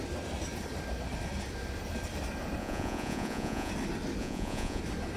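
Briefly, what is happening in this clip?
Freight train of loaded covered hopper cars rolling past close by: a steady heavy rumble and clatter of steel wheels on the rail joints, with a faint steady high wheel squeal.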